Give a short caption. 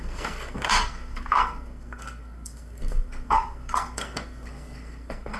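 Hands unwrapping and handling a sealed trading-card box: plastic shrink-wrap crinkling and tearing, with irregular clicks and knocks of cardboard and hard plastic card cases.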